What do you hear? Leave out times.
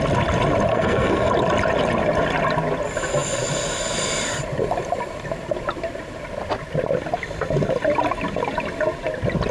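Scuba diver's regulator breathing underwater: three long bubbling rushes of exhaled air, separated by short hissing inhales drawn through the regulator.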